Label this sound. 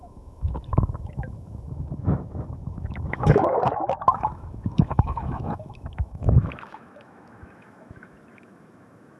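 water splashing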